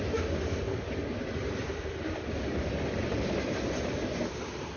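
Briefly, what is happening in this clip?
CSX manifest freight train's cars (covered hoppers, tank cars and gondolas) rolling past at close range: a steady rumble with the clatter of the wheels over the rails.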